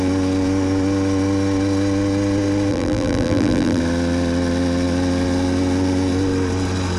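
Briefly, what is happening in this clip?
Motorized bicycle's kit engine running hard at a steady high speed.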